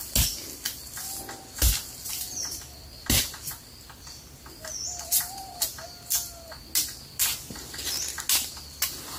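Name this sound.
clicks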